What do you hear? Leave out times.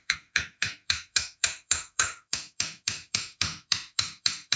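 Turned wooden handle being twisted back and forth onto the metal handle rod of an antique cast iron sad iron, rasping with each stroke: a few slow strokes.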